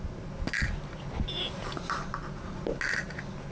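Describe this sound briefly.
Dry fusilli pasta rattling and clicking in a wooden bowl as a toddler's hand stirs and scoops through it, in short irregular clatters throughout.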